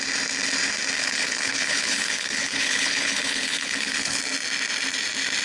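Stick (SMAW) arc welding with a 6013 electrode on an inverter machine: the arc gives a steady crackling hiss as the rod burns down in a downhill groove weld, with a faint low hum under it.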